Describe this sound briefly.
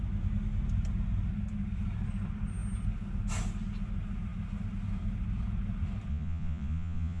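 Semi-truck diesel engine idling steadily.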